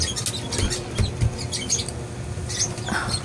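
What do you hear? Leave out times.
Rummaging through a plastic storage bin of toys and bags: scattered light clicks, taps and rustles.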